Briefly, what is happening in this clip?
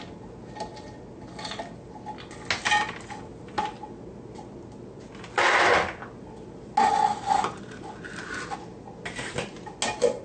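Almonds poured from a can into a plastic measuring cup and tipped into a plastic mixing bowl: irregular rattling clatters of nuts on plastic.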